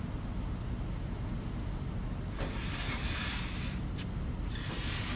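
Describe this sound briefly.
Steady low rumble of an idling truck engine, under the swish and rustle of flatbed cargo straps being pulled and thrown over a pipe load.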